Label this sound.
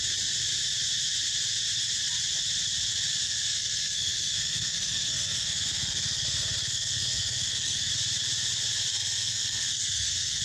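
insects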